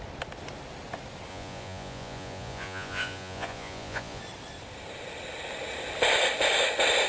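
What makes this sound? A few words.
model train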